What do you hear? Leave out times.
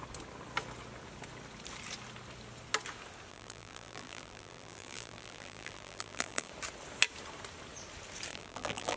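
A pot of pork rib soup simmering.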